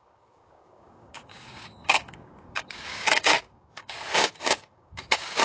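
Cordless impact driver run in about five short bursts, driving the ignition coil hold-down bolts into the engine's valve cover.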